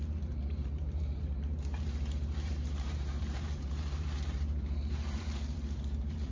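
Steady low mechanical hum, with soft crinkling of a plastic bag of fish fillets being handled on a scale.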